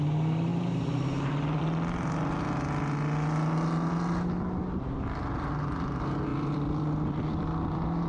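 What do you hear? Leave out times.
Car engine accelerating away from a stop.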